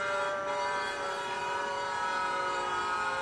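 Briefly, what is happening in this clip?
Fire truck siren sounding a long, held wail that slowly falls in pitch.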